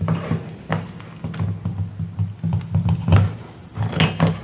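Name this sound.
cable handling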